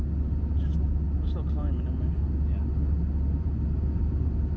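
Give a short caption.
Steady low rumble of an Airbus A320-family airliner's cabin in flight, the engine and airflow noise heard from a seat over the wing. Indistinct voices of nearby passengers come and go in the background.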